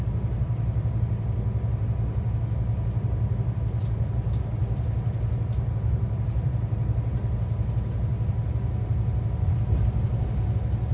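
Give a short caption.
Scania K360 coach's nine-litre five-cylinder diesel running, heard from inside the passenger cabin as a steady low drone.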